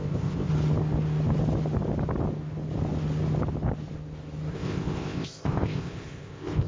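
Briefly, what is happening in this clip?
Outboard motor running at steady cruising speed with a constant deep hum, over the loud rush of water and wind buffeting the microphone.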